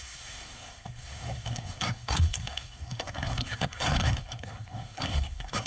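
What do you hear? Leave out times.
Plastic dashboard trim of a 2015 Hyundai Sonata being pried loose by hand: irregular clicks, snaps and knocks of the trim clips and pry tool, several sharp ones standing out.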